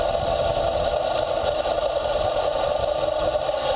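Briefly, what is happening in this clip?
Electric off-road skateboard's motor and chain drive running.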